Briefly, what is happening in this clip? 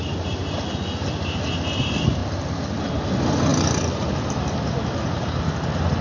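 Street traffic: a steady rumble of motorbikes and other vehicles.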